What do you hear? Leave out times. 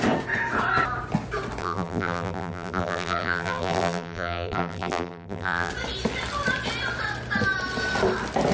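A cardboard box and its packaging being opened and handled, with rustling and several sharp knocks.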